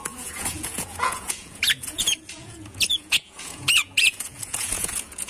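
Javan myna calling: a run of sharp clicks and short, high whistled notes that bend up and down.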